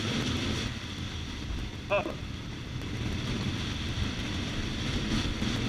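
Dirt bike engine running at low speed with tyres crunching over a rocky tunnel floor, a steady rumble. A brief rising squeal cuts in about one and a half seconds in.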